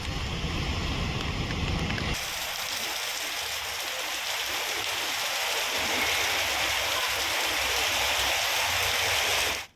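Heavy rain falling, a steady hiss of rain on waterlogged streets. A low rumble underneath drops away about two seconds in, and the sound cuts off just before the end.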